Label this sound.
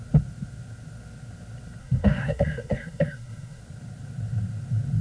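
cough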